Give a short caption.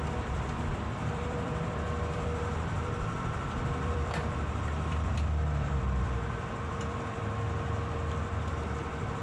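Steady running of a shop fan.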